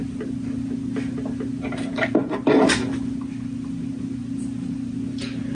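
A plastic hot glue gun set down upright on a tabletop: a short clatter about two seconds in, over a steady low hum.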